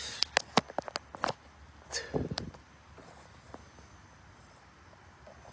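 Handling noise as the phone is set in place: a brief rustle, then a quick run of sharp clicks, a scuff about one and a half seconds in, and one more click near the end.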